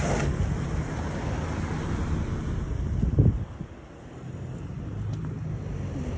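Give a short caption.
Street noise of a passing car and road traffic, with wind rumbling on the phone microphone.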